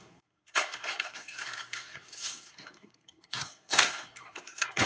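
Sheet-metal and plastic parts of a toaster oven clattering and knocking as its casing and control panel are pulled apart by hand, with a few sharp knocks in the second half.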